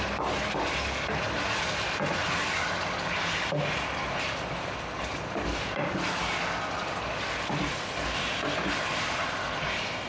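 Shrimp, octopus and scallops sizzling in olive oil in a sauce pan under a steady hiss, with a stirring utensil knocking and scraping against the pan at irregular intervals of about a second as tomato paste is mixed in.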